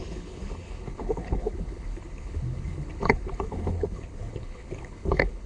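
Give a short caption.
Scuba breathing heard underwater through a regulator: three long rumbling bursts of exhaled bubbles, with a brief high hiss of an inhale between them, and scattered sharp clicks.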